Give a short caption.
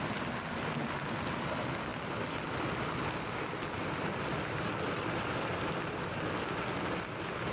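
Hailstones and rain pelting a paved street: a loud, steady, dense patter of countless small hits.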